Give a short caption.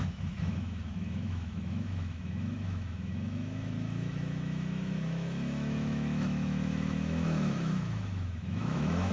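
Harley-Davidson V-twin motorcycle engine starting and being revved repeatedly, its pitch rising and falling.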